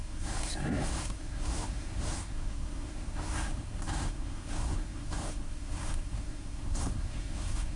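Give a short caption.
Flat paintbrush spreading a coat of Mod Podge glue across a stretched canvas in quick back-and-forth strokes.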